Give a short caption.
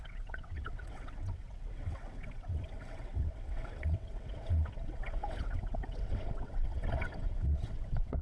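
Water heard through a waterproof camera held underwater: a steady low rumble with irregular sloshes and knocks from a Pembroke Welsh corgi dog-paddling at the surface.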